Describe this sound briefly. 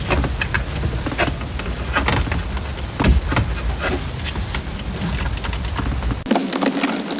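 Plastic dashboard trim of a 2015 Honda Fit being handled and pressed back into place.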